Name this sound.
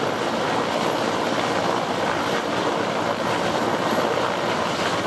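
helicopter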